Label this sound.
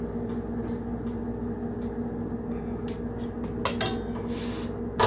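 spatula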